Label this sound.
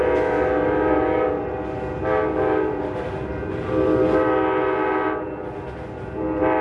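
train horn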